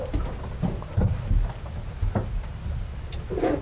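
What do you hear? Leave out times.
Ambient sound aboard a small wooden fishing boat: a steady low rumble with a few sharp knocks on the boat.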